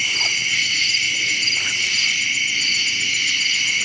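Steady chorus of night insects: a constant high-pitched chirring, with a second layer of quick, even pulses on top.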